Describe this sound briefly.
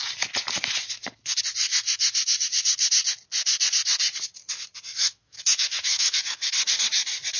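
Padlock shackle hand-sanded with 1200-grit wet and dry paper.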